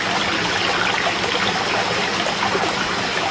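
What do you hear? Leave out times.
Small forest stream flowing and trickling over rocks, a steady rush of water.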